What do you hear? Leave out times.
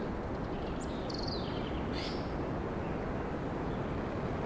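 Steady wind through forest trees.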